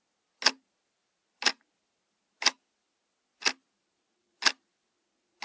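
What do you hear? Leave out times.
Clock ticking.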